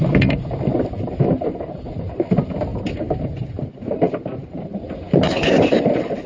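Low rumble aboard a small fishing boat, with scattered knocks as a cod is gaffed and handled at the side, and a louder rushing burst near the end.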